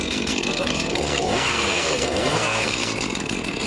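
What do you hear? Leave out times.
Two-stroke chainsaw running and cutting dead timber into lengths, its engine revving up and dipping in pitch as the chain bites into the wood.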